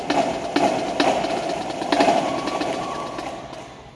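Winter percussion ensemble playing rapid drumming with several louder accented strikes in the first couple of seconds. It dies away near the end.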